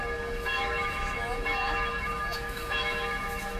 Brussels, Parvis de Saint-Gilles, the bells